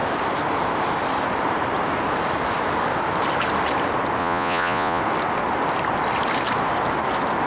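Steady rush of running river water, with a few faint brief splashes from a hooked grayling thrashing at the surface.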